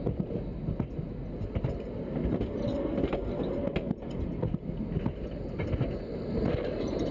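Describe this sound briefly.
Light-rail tram passing at close range on the track, its steel wheels rolling along the rails with a steady rumble and many sharp clicks and clacks.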